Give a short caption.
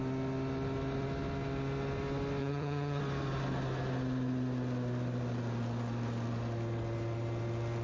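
Bambino go-kart engine running flat out, heard from a camera mounted on the kart.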